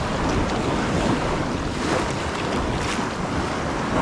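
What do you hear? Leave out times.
Choppy sea water churning and splashing close to the microphone as a person wades chest-deep through surf, with wind buffeting the microphone.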